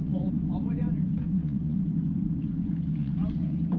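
Sportfishing boat's engine running steadily under way, a constant low drone.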